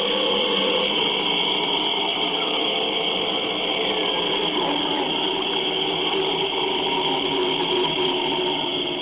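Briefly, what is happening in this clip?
An old field recording of howler monkeys howling, played back over loudspeakers.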